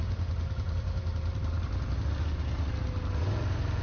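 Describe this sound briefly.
Can-Am Outlander 1000 XMR ATV's V-twin engine running hard in mud.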